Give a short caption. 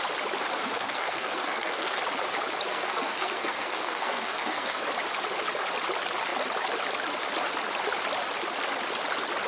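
Creek running high over its bed: the steady, even white noise of flowing water, with no changes or separate events.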